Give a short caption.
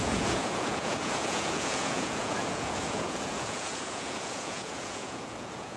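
Wind buffeting the microphone over the rush of sea water along a yacht under sail.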